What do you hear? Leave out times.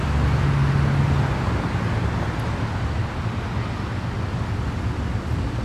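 Steady low rumble of road traffic or a vehicle, with an even hiss above it.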